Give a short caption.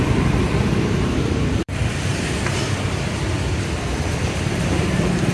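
Steady street traffic noise with motor vehicles running past.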